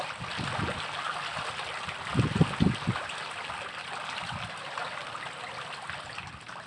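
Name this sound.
fish splashing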